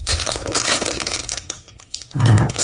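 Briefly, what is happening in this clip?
Foil wrapper of a 2020 Topps Inception baseball card pack crinkling and tearing as it is peeled open by hand. The crackling is irregular.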